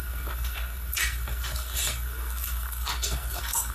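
A person chewing pan-fried octopus, with small wet mouth clicks and smacks scattered through, over a steady low hum.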